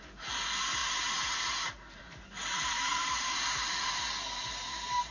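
A loud, steady hiss with a faint whistling tone in it. It comes in long stretches with short breaks, once about two seconds in, and stops shortly before the end.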